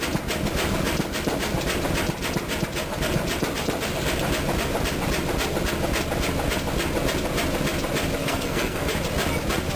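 1924 Chicago Pneumatic 50 hp horizontal diesel engine running, a steady, even clatter of rapid knocks.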